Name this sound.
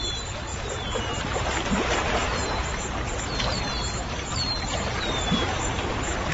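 birds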